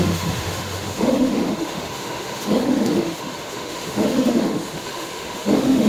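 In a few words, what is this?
windshield wiper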